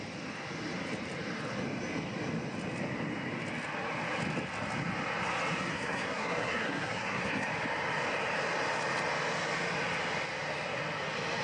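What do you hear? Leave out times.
Airbus A319CJ's twin IAE V2500 turbofan engines at taxi power.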